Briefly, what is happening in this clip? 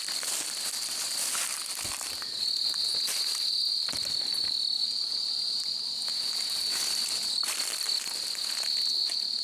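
A chorus of night insects trills steadily and loudly at a high pitch. Irregular rustling and crackling of leaf litter and undergrowth come through it as someone moves through the brush and handles things.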